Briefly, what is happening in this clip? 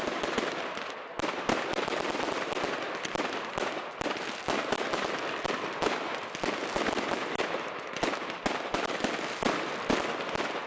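Aerial fireworks going off in quick succession: a dense, unbroken run of bangs and crackling as shells rise and burst.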